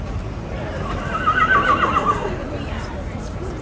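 A cavalry horse whinnying once: a loud, shrill, quavering call lasting about a second, starting a little over a second in.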